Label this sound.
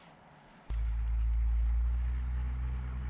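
engine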